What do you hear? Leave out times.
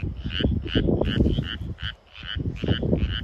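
Frogs croaking in a flooded ditch and pond.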